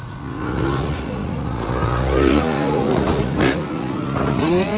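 Two dirt bike engines revving at once, their pitches swinging up and down in overlapping glides as the riders work the throttle through a jump. A short sharp knock comes about three and a half seconds in.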